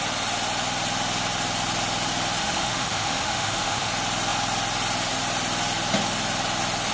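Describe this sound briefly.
Mini loader's engine running steadily as the machine carries a bucket loaded with dense soil and lifts it on its hydraulics.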